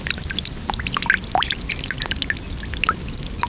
Mestni park, Slovenia - rain, drain, drops
3 August 2012, 20:05